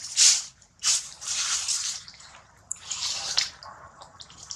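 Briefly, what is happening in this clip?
Dry fallen leaves rustling and crackling in short, irregular bursts as macaques move on them and handle them.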